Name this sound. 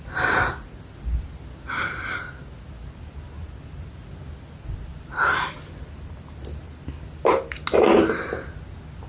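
breathing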